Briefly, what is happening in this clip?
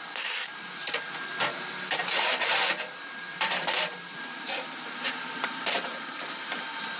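MIG welder arc crackling and hissing in stop-start bursts while welding steel plate.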